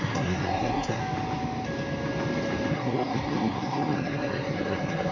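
A railroad crossing alarm sounds from its loudspeaker, two tones taking turns high then low, each held about a second. Under it runs the rumble of a passenger train passing over the crossing.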